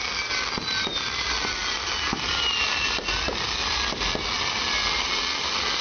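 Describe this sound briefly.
Pyrotechnic castillo towers burning.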